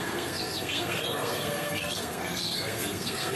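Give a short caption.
Small birds chirping: many short, quick high calls scattered throughout, over faint outdoor background noise, with a few sharp clicks.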